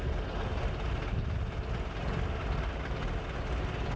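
Outdoor background noise: a steady low rumble with a fainter hiss above it.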